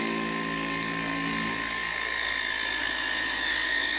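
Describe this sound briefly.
Electric car paint polisher running at raised speed on a body panel, a steady high-pitched motor whine as it works the polish in during a single-stage paint correction.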